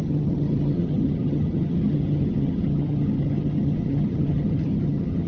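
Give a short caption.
Cabin noise inside an Airbus A321-231 climbing after take-off: a steady, deep rumble from its IAE V2500 turbofan engines and the air rushing past the fuselage, with a faint thin tone above it.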